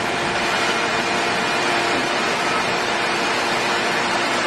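Bandsaw running steadily, its blade cutting through a thick wooden chair-leg blank.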